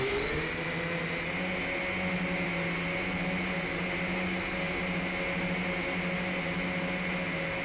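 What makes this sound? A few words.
drone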